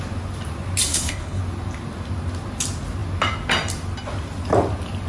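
Tableware clatter during a meal: spoons and hands tapping and clinking on plates and bowls, a handful of scattered clinks with the loudest about four and a half seconds in, over a low steady hum.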